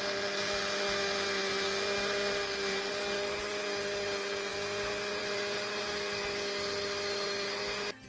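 Electric countertop blender running at a steady pitch, blending banana and boiled tempeh with water into a smoothie. It cuts off sharply near the end.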